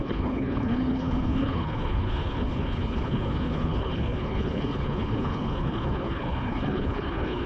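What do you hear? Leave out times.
A 2023 KTM 300 XC two-stroke dirt bike engine being ridden along a trail, its revs rising and falling continually as the rider works the throttle.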